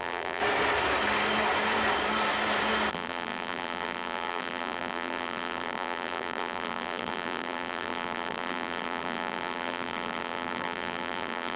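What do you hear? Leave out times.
Intermodal freight train rolling past: the steady rush of its wheels on the rails.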